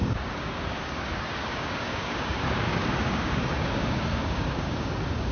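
Storm surf breaking and washing up a pebble beach: a steady rushing hiss that swells about two seconds in, with wind rumbling on the microphone.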